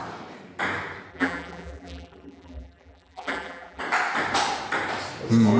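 Table tennis ball being hit back and forth: sharp pings of the ball on paddles and the table, a few spaced hits and then a quicker run of them in the second half.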